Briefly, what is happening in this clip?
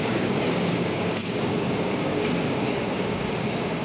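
Loud, steady din of heavy machinery running in a fabrication workshop, a continuous rumbling, hissing noise.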